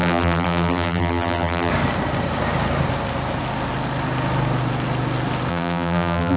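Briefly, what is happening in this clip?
Wind rushing over the helmet camera and wet-road noise while riding a Suzuki SV650S at speed, over the steady low hum of its V-twin engine.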